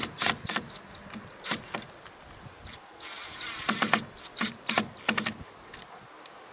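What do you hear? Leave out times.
Cordless drill run in short trigger bursts into the wooden gate beam.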